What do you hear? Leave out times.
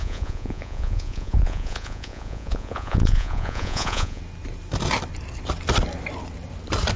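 Close-miked crunching bites and chewing of a crispy breaded fried chicken sandwich, coming in several loud spells, over a steady low hum.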